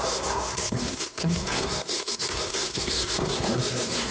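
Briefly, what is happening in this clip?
Whiteboard eraser rubbing marker off a whiteboard in repeated scrubbing strokes.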